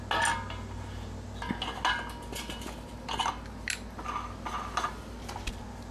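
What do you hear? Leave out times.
Metal clinks and clicks as torch fittings, a propane tank valve and regulator hose connections are handled.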